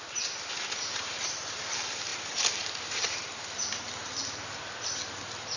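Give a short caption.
Forest ambience of insects.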